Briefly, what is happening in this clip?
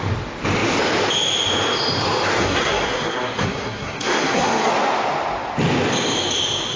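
A squash rally.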